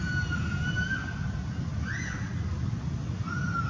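Macaque calls: long, high, whistle-like coos, one held steady at the start, a short rising-and-falling call about two seconds in, and another long call starting near the end, over a steady low rumble.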